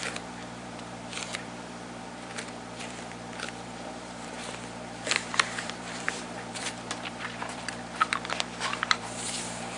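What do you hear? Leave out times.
Long fingernails tapping and scratching on the glossy paper cover of a ruled writing tablet.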